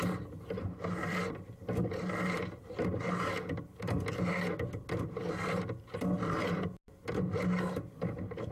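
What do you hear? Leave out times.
Sewer inspection camera's push-rod cable being pulled back out of the drain line and fed onto its reel.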